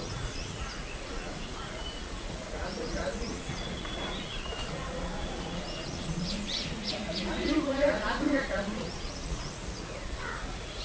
Ghandruk, Nepal - Morning
Birds and people getting ready in the morning in a small mountain village. Recording with Zoom H5.
4 April 2019